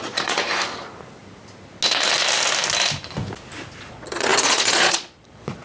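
Dominoes toppling and clattering on a wooden floor in separate runs: a clatter dying away at the start, a sudden burst about two seconds in lasting about a second, and another shorter run a little after four seconds.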